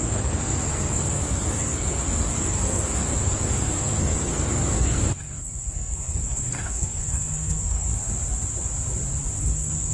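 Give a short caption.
Steady, high-pitched drone of insects in the forest, changing abruptly several times.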